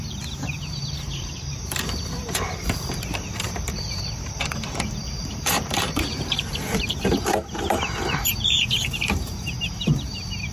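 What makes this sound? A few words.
chick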